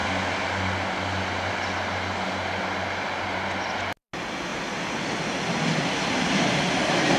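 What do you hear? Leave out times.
Class 142 Pacer diesel multiple unit running in along the track.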